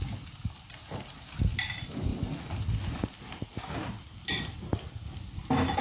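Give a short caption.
Food sizzling in a frying pan on a gas stove, with irregular clinks and knocks of a fork against a bowl and dishes.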